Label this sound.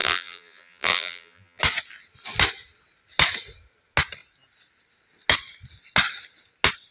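knocking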